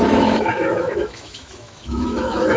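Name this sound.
pig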